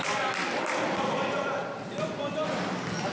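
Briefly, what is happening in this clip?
A basketball bouncing on a hardwood gym floor in irregular dribbles and bounces during play, with players' voices in the background.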